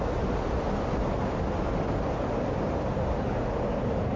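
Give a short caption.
Steady rumbling noise of a machine running, even throughout with no pauses or impacts.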